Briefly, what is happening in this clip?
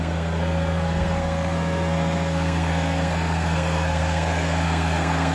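Boat travel lift's engine running steadily at a constant pitch.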